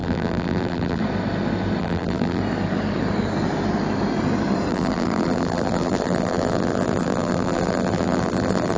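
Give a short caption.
Homemade LPG-and-compressed-air pulse detonation engine with a water jacket and steam jets, running steadily in resonance: a loud, continuous rushing noise with a high tone held over it.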